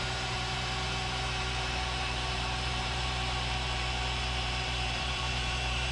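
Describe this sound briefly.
Electric machine polisher running steadily with a foam pad and cutting compound on a car's painted fender: a constant motor hum and whir, even in pitch throughout.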